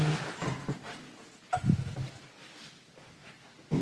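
Matted photographic prints and mount boards being slid and set down on a table, rustling, with a louder moment of handling about two seconds in and faint low voice sounds mixed in.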